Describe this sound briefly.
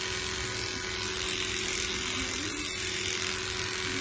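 Electric dog grooming clippers running steadily while being drawn through a Welsh Terrier's coat on the cheek and throat.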